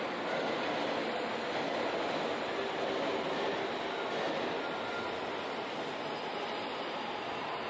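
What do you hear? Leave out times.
Steady running noise of a train, an even rush and rumble without a clear rhythm.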